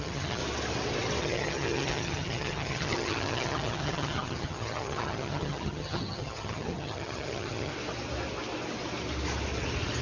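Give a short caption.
Wind buffeting a phone's microphone.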